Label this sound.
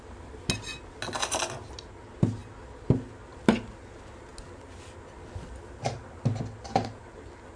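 tableware handling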